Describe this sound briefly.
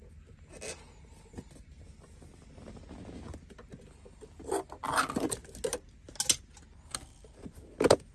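An old cloth handbrake boot being worked loose by hand: the fabric rustles and scrapes against the plastic console.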